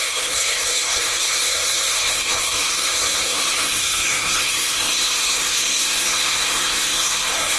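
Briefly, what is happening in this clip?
100 mm electric angle grinder running with its switch locked on, its disc grinding a bevel along the edge of a ceramic tile as the jig is pushed along: a steady motor whine under a continuous gritty grinding hiss.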